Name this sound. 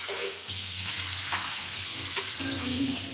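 simmering dal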